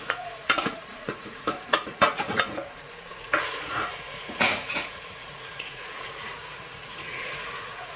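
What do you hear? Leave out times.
A steel ladle stirring and scraping in a clay pot with scattered clicks and knocks, over oil sizzling steadily under onion-tomato masala.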